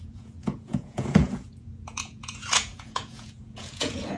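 Cardboard shipping box being opened by hand: irregular short scratches and taps as the packing tape is cut and torn, then a longer rustle of cardboard and packing near the end.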